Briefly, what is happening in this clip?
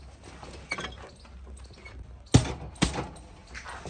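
About seven sharp knocks and clunks at irregular intervals.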